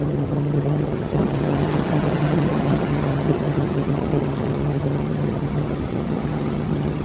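Wind and surf of a stormy sea: a steady rushing noise over a low rumble, swelling a little about one and a half seconds in.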